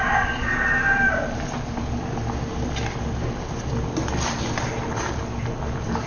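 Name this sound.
rooster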